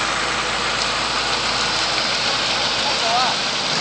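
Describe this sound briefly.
Aircraft tow tractor's engine running steadily while coupled to a Boeing 757's nose gear.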